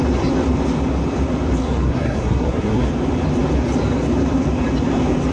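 Steady cabin noise inside an Airbus A319 in flight during the climb after takeoff: a constant low rumble of the engines and rushing airflow with a steady hum underneath.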